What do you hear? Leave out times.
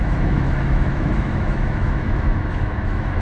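A car driving in city traffic: a steady low rumble of engine and road noise.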